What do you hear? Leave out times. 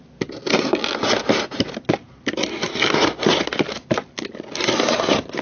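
Trading card pack wrappers from 2023 Prizm football Mega boxes being torn open and crinkled by hand, in a long, irregular string of rips and crackles.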